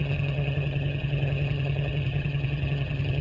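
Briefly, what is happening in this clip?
Motorcycle engine running steadily at cruising speed.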